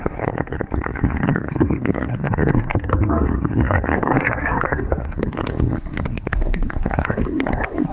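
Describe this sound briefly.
Bath water sloshing and churning, heard from a camera held under the water in the tub: dull and muffled, a rumble full of knocks and bumps.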